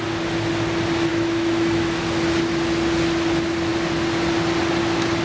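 2003 Yamaha XVZ1300 Royal Star Venture's V4 engine idling steadily: a low, even rumble with a steady tone held over it.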